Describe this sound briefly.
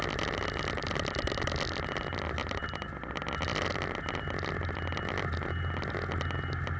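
Car driving, its engine running steadily under road and tyre noise, heard from inside the cabin.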